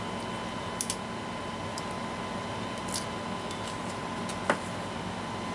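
Steady hum and hiss of room tone with a faint constant whine, broken by a few faint clicks about one, three and nearly five seconds in.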